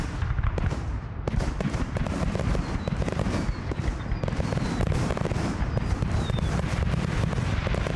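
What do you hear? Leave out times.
Fireworks display: aerial shells bursting in a dense, continuous barrage of loud booms and pops over a steady low rumble.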